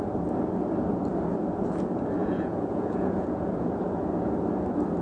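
Steady low background rumble and hiss, with a couple of faint taps of a stylus on a tablet screen about one and a half seconds in.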